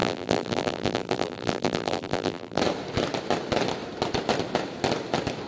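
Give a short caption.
Aerial fireworks display.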